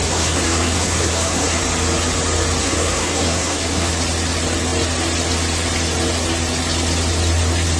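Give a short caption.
Swiss-type CNC lathe machining under flood coolant: a steady hiss of coolant spray over the running machine.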